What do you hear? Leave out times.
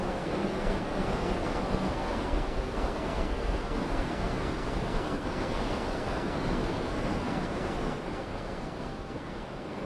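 Ocean surf breaking and washing up the sand around the pier pilings.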